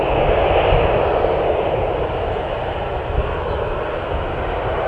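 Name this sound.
jet engine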